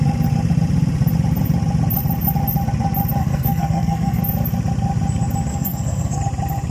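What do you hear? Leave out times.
Small underbone motorcycle engine running steadily at an even speed.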